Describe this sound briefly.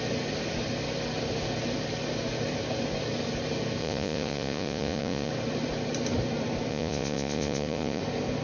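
Carrots and potatoes frying in hot oil in a pan: a steady sizzle, over a steady low hum.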